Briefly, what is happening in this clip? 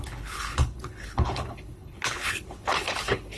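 Paper being handled and worked by hand: scattered light taps and rustles.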